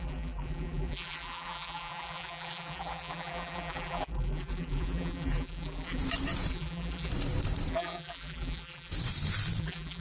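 Beaten egg frying in hot oil in a seasoned cast iron skillet: a loud sizzle starts suddenly about half a second in, then steady frying with a metal spoon clicking and scraping against the pan, and another louder surge of sizzling near the end.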